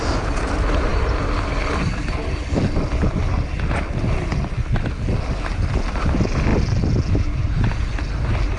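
Wind buffeting the microphone as a trials (jib) bike rolls fast over a dirt bike-park trail. From about one and a half seconds in, frequent short clicks and knocks from the tyres and bike run through it.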